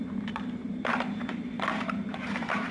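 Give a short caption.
Blister-packed Hot Wheels cars on their card backings being handled.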